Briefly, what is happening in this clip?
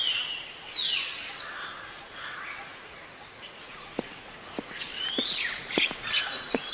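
Birds chirping, with several quick falling chirps, over quiet outdoor ambience.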